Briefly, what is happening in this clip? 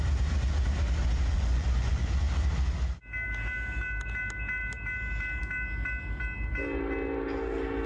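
A train passing close, a loud steady rumble and rush of wheels and cars, which cuts off suddenly.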